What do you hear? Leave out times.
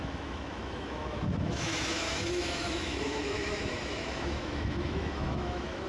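A diesel railcar rumbling as it rolls slowly into the station.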